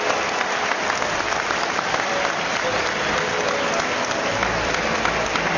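Large crowd applauding steadily: a dense, continuous patter of many hands clapping.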